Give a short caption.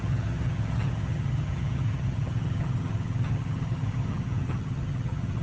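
Case IH Puma 150 tractor's six-cylinder diesel running steadily under load as it drives a Case IH LBX324XLR large square baler through wheat straw, with scattered light clicks and knocks from the baler's mechanism.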